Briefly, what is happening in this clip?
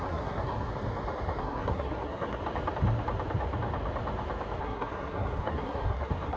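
Crawler bulldozer working under load as it pushes snow with its blade: the diesel engine runs with a steady clatter of the steel tracks.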